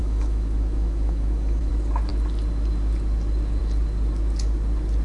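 Soft, sticky radish cake mixture dropped from a bowl into a lightly oiled nonstick frying pan and pressed flat with a silicone spatula: soft squishes and a few scattered light clicks over a steady low hum.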